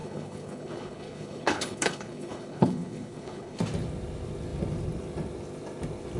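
Aquarium air-driven filter bubbling over a steady electric hum. A few sharp knocks sound around the middle, and a low rumble runs through the second half.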